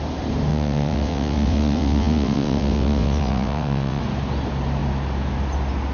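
Ford Escort RS Turbo Series 1's turbocharged 1.6-litre four-cylinder engine running at a steady idle shortly after a cold start, heard from under the car. It is a low, even hum that grows a little louder in the first couple of seconds and then eases back slightly.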